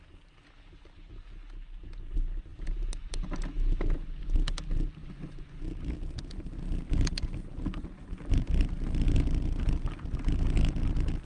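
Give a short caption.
Mountain bike rolling along a dirt forest track: tyre rumble and wind on the microphone, with short rattling clicks from the bike over bumps.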